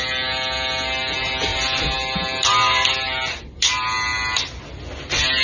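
Electric hair clippers buzzing steadily against the head during a haircut, dropping out briefly twice, with a few sharp clicks.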